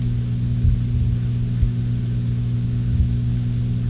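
Aquarium pump humming steadily, a low electric buzz with a faint hiss above it.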